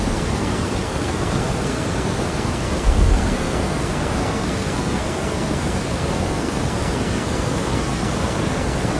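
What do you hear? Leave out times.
Steady, even hiss of room tone and recording noise in a quiet church.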